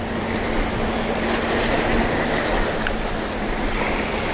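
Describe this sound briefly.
Waves washing against the jetty's rocks, with wind on the microphone and a steady low hum under it.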